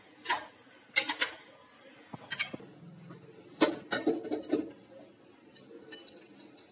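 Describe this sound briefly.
Metal spoon scraping and clinking against a metal kadai while stirring and scooping cooked poha.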